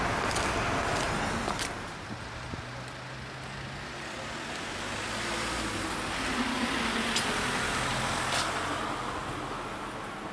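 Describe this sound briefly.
Road traffic noise from cars on a city street. The rumble swells and fades as vehicles pass, with a few sharp clicks.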